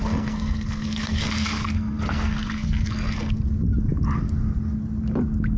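A small redfish splashing and thrashing at the water's surface beside the boat as it is reeled in, the splashing dying away about three and a half seconds in, followed by a few small clicks. A steady low hum runs underneath.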